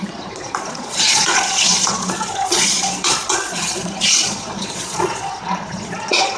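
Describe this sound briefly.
Curry simmering in a steel pan with a steady bubbling.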